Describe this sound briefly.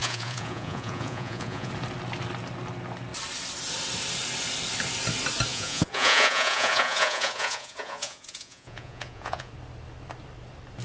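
Kitchen handling sounds: a metal spoon clinking and scraping on a plate and glass dish, and the plastic wrapper of a Paldo Bibimmyeon instant-noodle packet crinkling as it is torn open. A steady low hum runs under most of it.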